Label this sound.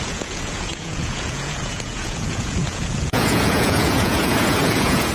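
floodwater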